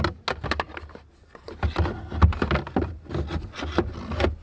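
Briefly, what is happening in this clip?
Flat wooden camp-furniture pieces knocking and scraping against each other and a wooden crate as they are packed in: a string of irregular wooden clunks.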